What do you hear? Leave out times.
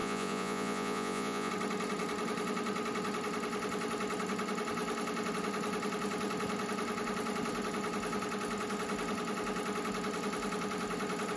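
Ricoma 2002-8S two-head embroidery machine running steadily as it stitches a design, with a fast, even rattle of needle strokes.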